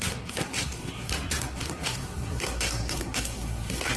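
Tarot cards being shuffled and handled by hand: a run of quick, irregular soft flicks and taps, several a second.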